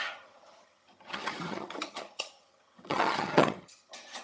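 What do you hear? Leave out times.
A run of separate workshop handling sounds with short pauses between: a Metabo table saw's sliding crosscut table pushed along its rails, a cabinet drawer slid open, and the saw's rip fence clicked and clunked into place on the table. The saw itself is not running.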